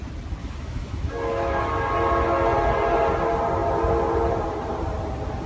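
Distant horn of an approaching GE Dash 9 freight locomotive, sounding one long chord of several notes that starts about a second in and stops near the end, over a low rumble.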